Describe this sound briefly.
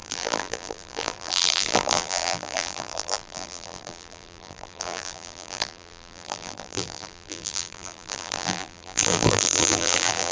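Hard plastic blister packaging being handled and opened: crackling and crinkling on and off, with sharp clicks and knocks.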